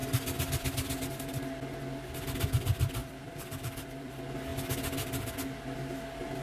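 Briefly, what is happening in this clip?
Fresh ginger being grated on a flat metal hand grater.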